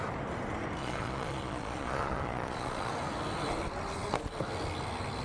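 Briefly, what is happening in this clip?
BMX bike ridden along an asphalt street: steady wind and tyre rolling noise, with a few short knocks from bumps.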